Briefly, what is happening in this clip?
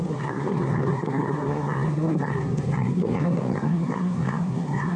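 Savannah cat growling over a piece of raw pork as it eats.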